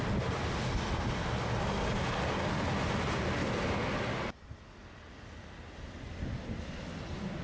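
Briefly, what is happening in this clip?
Jet airliner engines running on a wet runway, mixed with strong gusty wind buffeting the microphone.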